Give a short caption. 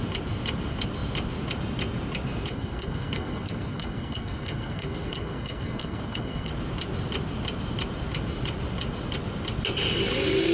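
Brass mechanical clock movement ticking rapidly and evenly.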